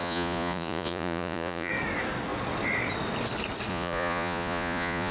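Rice-rinsing water poured from a metal pot onto the soil of potted plants, splashing and trickling in two spells: one at the start and another about three and a half seconds in.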